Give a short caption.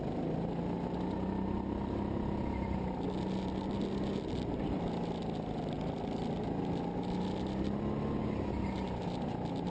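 Go-kart's small engine running hard, heard close up from a camera mounted on the kart. Its pitch rises and falls again and again as the driver speeds up and slows down around the track.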